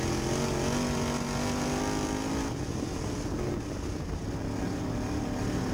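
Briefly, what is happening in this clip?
Dirt-track sportsman late model's V8 engine at racing speed, heard from inside the cockpit.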